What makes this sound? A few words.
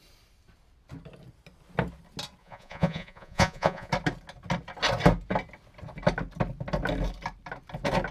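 metal handling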